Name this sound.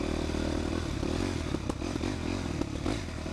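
dirt bike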